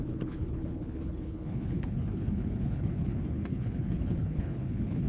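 Airliner cabin noise in flight: a steady low rumble of jet engines and rushing air that gets louder about two seconds in, with a few faint clicks.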